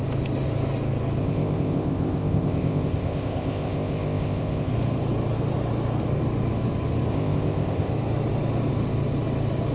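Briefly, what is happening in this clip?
A 2012 Honda Rancher ATV's single-cylinder engine running steadily at trail speed, with a loud low hum.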